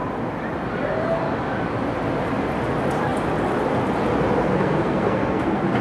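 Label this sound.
vehicle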